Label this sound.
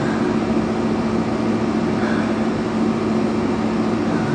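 air conditioner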